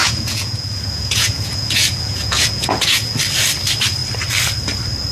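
Close handling noise against a large spotted grey bird: a string of short, scratchy bursts right at the microphone, about ten of them, irregularly spaced. A steady, thin high whine runs behind them.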